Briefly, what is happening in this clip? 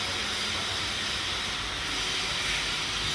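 Steady background hiss.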